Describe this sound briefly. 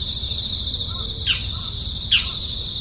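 A steady, high-pitched insect drone.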